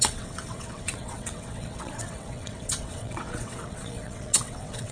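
Scattered sharp, wet clicks and smacks from cooked shrimp being peeled by hand and eaten, about seven in all at uneven intervals, over a faint steady hum.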